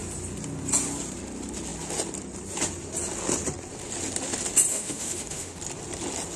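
Clear plastic packet of dried chickpeas crinkling and rustling as it is handled and tipped in the hands, the grains shifting inside, with a few sharper crinkles standing out.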